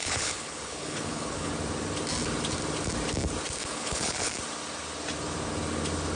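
Stick welding on the steel tube of a motorcycle silencer: short bursts of crackling arc, about three in all, over a steady hum, with a few sharp ticks in between.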